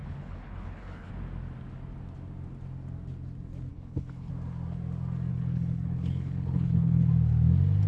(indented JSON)
{
  "title": "Berlin: Vermessungspunkt Maybachufer / Bürknerstraße - Klangvermessung Kreuzkölln ::: 17.12.2010 ::: 18:03",
  "date": "2010-12-17 18:03:00",
  "latitude": "52.49",
  "longitude": "13.43",
  "altitude": "39",
  "timezone": "Europe/Berlin"
}